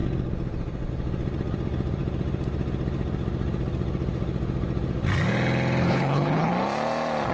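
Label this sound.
car engine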